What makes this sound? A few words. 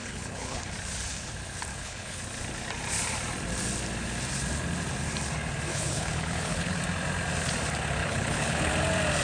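car engine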